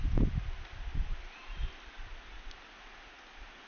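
Steady hiss of microphone background noise, with a few low, muffled bumps in the first two seconds.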